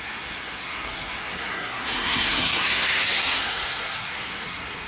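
A car passing on a wet asphalt road: the hiss of tyres on the wet surface swells to a peak about three seconds in, then fades away.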